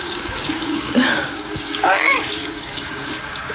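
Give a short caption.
Bathroom sink faucet running steadily into the basin, an even hiss of water.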